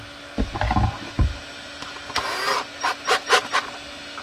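Kydex holster parts and their belt-loop screw hardware being handled and fastened: light clicks and short scraping rubs, with a quick run of ticks about three seconds in.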